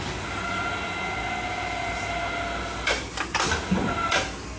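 Manual box and pan brake's steel bending leaf being swung on its hinges: a steady, thin metallic squeal for a couple of seconds, then several sharp steel clanks and knocks.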